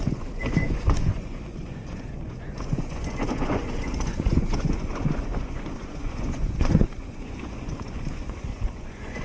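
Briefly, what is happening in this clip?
Chromoly steel hardtail mountain bike ridden fast down a rocky dirt trail: tyres rolling and scrabbling over dirt and stones, with frequent irregular knocks and rattles from the chain and unsuspended rear end hitting roots and rocks.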